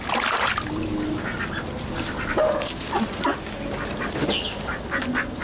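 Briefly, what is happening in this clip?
Farm poultry calling in loud, short, rough bursts.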